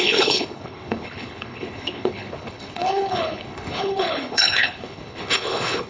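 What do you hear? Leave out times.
A metal spoon clinks and scrapes against a glass bowl of instant noodle soup, with bouts of slurping and chewing of noodles and broth. The clicks and slurps come at irregular intervals.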